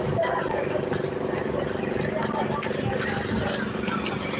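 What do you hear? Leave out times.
A steady machine hum made of several even tones, with faint voices in the background.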